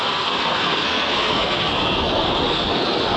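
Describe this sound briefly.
A snow tube sliding fast down an icy tubing run, with a steady rush of wind on the microphone and snow hissing under the tube. A whine rises as the tube picks up speed, holds.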